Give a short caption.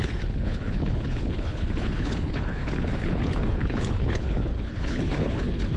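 Wind buffeting the microphone of a mountain bike rider's camera on a fast trail descent, over the rumble of tyres on dirt. Many small knocks and rattles run through it, from the bike jolting over rough ground.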